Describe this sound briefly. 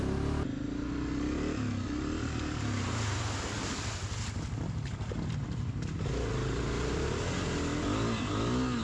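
ATV (quad) engine running under way, its pitch rising and falling as the throttle is worked.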